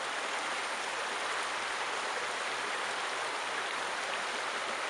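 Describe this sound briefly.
Shallow creek running over rocks: a steady, even rushing of water.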